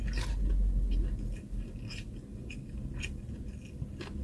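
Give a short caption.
Close-up mouth sounds of a person chewing egg-roll kimbap (rice and seaweed rolled in omelette), with many small scattered clicks and smacks.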